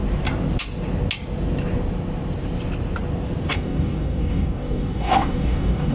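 Sharp metallic clicks from a long torque wrench tightening the cylinder head bolts on a Mercedes-Benz Actros engine: two clicks about a second in, half a second apart, then a couple of fainter clicks later, over a low steady background hum.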